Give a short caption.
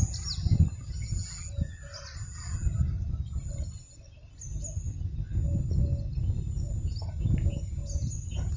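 Birds calling at a reedy pond.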